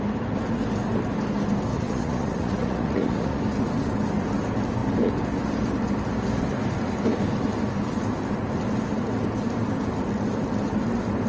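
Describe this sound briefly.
Steady road noise inside a moving car's cabin at highway speed: tyres on wet pavement and the engine's hum.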